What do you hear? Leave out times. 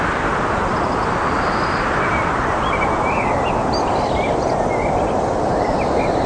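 Steady outdoor background rush with faint scattered bird chirps.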